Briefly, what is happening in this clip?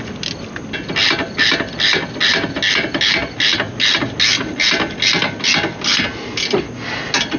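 Hand ratchet wrench being worked back and forth on a bolt.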